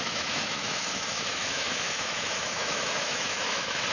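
Ground fountain firework spraying sparks with a steady, loud, high-pitched hiss.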